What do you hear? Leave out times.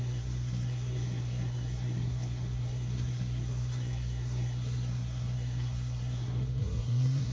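Truck engine running steadily to drive the boom truck's hydraulic PTO pump, heard from inside the crane cab as a low hum with a faint steady whine.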